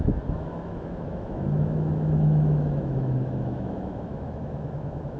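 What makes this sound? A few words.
engine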